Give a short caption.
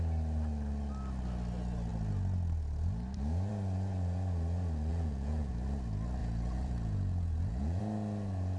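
Off-road buggy's engine revving hard under load, its pitch dropping and climbing again several times as it tries to climb a steep loose-dirt slope, tyres digging in.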